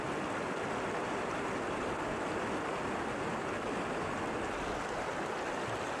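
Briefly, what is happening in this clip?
Mountain stream water rushing steadily.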